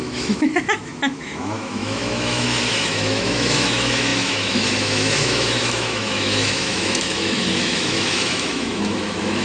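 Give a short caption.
Petrol backpack brush cutter with a nylon-line head running and revving up and down as it cuts grass.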